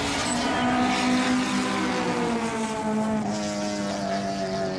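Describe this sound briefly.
Race car engines running hard at high revs as the cars lap the circuit.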